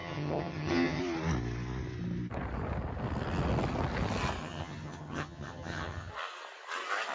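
Motocross bike engine revving up and down as the rider goes through corners and jumps, the pitch rising and falling repeatedly.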